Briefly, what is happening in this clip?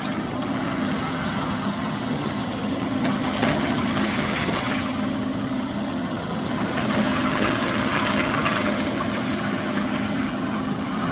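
Komatsu PC200-6 hydraulic excavator's diesel engine running steadily under working load. Over it come repeated surges of grinding and crunching as the steel bucket digs and scrapes through broken concrete rubble.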